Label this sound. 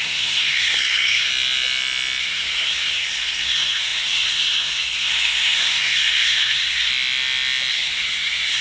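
electric trimmer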